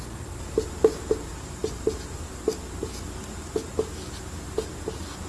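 Marker pen writing on a whiteboard: short squeaks and taps, often in pairs, as two-digit numbers are written down one after another.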